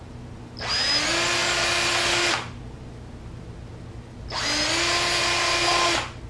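Cordless drill run twice for about two seconds each, boring bolt holes through a small plastic piece; each time the motor spins up with a quick rise in pitch, then holds steady before stopping. A short click near the end.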